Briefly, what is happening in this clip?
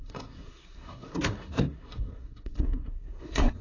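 A truck camper's door and latches being worked: a handful of sharp clacks and thuds.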